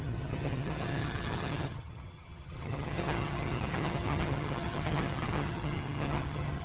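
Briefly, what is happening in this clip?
Passenger train passing close by: heavy rumble and rattling of the cars running over the rails.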